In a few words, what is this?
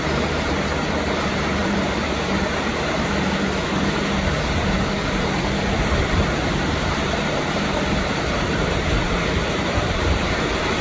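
engine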